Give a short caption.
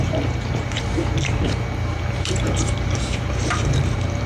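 Close-up eating sounds: wet chewing, lip smacks and small sharp clicks as two people eat balbakwa stew and rice with their hands, over a steady low hum.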